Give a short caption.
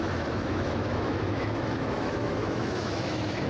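Field of 602 crate-engine dirt late model race cars running around the track, a steady, unbroken wash of V8 engine noise.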